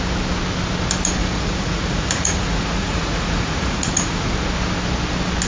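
Computer mouse button clicked five times, about once every second and a half, each a quick press-and-release pair of sharp clicks, setting Magnetic Lasso anchor points by hand. A faint steady low hum sits underneath.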